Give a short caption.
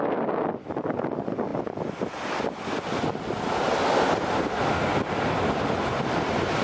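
Wind buffeting the microphone with a low rumble.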